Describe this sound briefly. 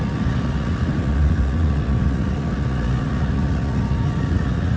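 Handheld electric heat gun running steadily, its fan blowing hot air with a steady whine as it heats a dented plastic car bumper to soften it.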